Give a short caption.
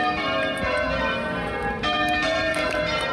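Church bells ringing a peal, many bells struck one after another in a steady, unbroken sequence, typical of change ringing. Low thuds and rumbles on the microphone come and go underneath.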